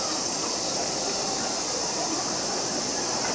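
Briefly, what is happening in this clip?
A steady high-pitched hiss with faint distant voices beneath it.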